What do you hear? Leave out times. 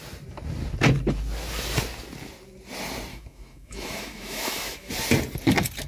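Rustling and handling noises in several irregular bursts, with three or four sharp clicks among them, while the car door's unlock button is worked during remote-key programming.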